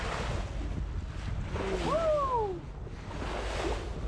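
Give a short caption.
Wind buffeting the microphone over the rush of water and wake around a small boat under way in open-ocean chop.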